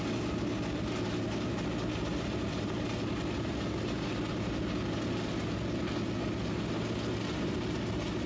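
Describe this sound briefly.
Dirt late model race car's carbureted V8 engine idling steadily.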